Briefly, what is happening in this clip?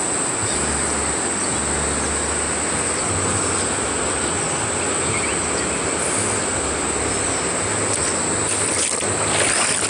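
Steady rush of a wide, fast-flowing river, under a low rumble and a thin steady high whine.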